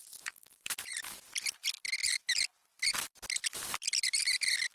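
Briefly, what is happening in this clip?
Gloved hands rubbing small carburetor parts in a blue shop towel and handling the carburetor pieces: scratchy rustling and rubbing in short bursts, with small clicks and knocks and a couple of brief pauses.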